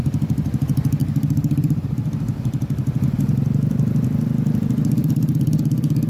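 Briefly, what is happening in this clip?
Motorcycle and scooter engines running at low speed in a slow convoy.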